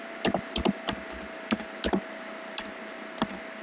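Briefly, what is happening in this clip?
Computer keyboard keys clicking as a short title is typed.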